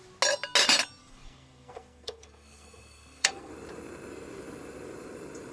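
A stainless steel pot and its lid clinking as they are set on a camp stove. About three and a half seconds in there is a sharp click, then a steady hiss as the gas burner lights to boil the water.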